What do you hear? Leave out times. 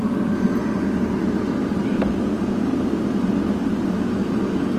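A countertop air fryer's fan running with a steady whir and low hum while it cooks.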